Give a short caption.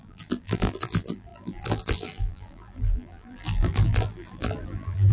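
Typing on a computer keyboard.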